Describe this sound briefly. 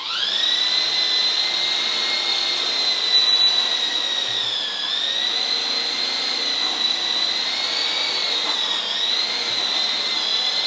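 Small coaxial electric RC helicopter's motors and rotors running with a steady high whine.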